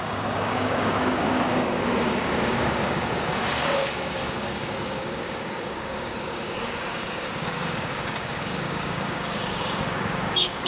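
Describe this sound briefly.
Road traffic on a divided highway.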